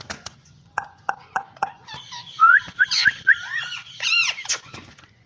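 Parakeet calling: a few short clicks, then a run of quick chirps and squeaks that rise and fall in pitch, busiest over the middle few seconds.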